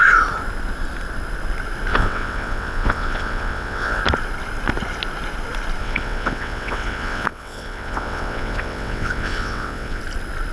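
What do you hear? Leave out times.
Small ocean swells lapping and sloshing against a waterproof action camera riding at the water's surface.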